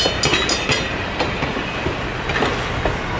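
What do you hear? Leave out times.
A GE 80-ton diesel-electric locomotive rumbles past with its passenger coaches, the wheels clicking steadily over the rail joints.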